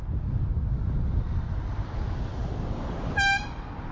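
Wind and road noise from riding a bicycle, with one short, high-pitched horn toot about three and a half seconds in.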